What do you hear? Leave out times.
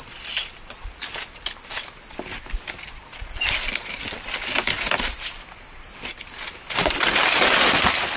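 Steady high-pitched insect drone from crickets or cicadas.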